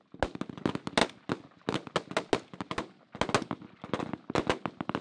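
Rifle fire from several rifles on a firing line: many sharp shots, irregularly spaced and often overlapping, several a second, some loud and close, others further down the line.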